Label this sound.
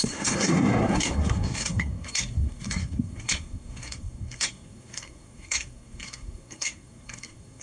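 steel target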